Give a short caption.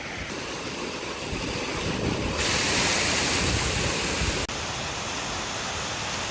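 Surf washing on a beach, with wind gusting over the microphone as low, uneven rumbles.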